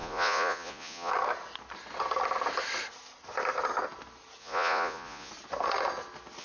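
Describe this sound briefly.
Pipe wrench tightening a brass fitting onto an electric water heater's threaded nipple, metal scraping and clinking on metal. A few scattered clinks and knocks come first.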